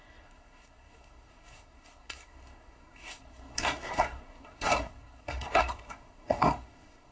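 Short scrapes and taps of a paint stick and sponge roller against the ink jar and palette as orange ink is loaded onto the roller. Quiet for the first few seconds, then about five sharp sounds roughly a second apart.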